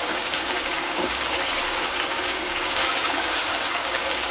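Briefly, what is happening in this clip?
Sweet-and-sour sauce simmering and sizzling in a frying pan around fried barracuda steaks, a steady hiss.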